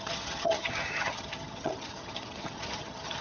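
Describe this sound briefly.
Ivy stems cracking and snapping, with leaves rustling, as an overgrown ivy climber is pulled off a wall by hand.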